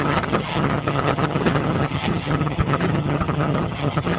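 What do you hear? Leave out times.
MEMU electric train running at speed, heard from an open coach window: a steady rush of wheels on rail and passing air, with wind buffeting the microphone and a faint steady whine.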